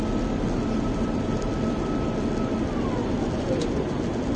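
Airbus A350 cabin noise during descent: a steady roar of airflow and engines. A thin whine held on one pitch glides down in pitch about three seconds in.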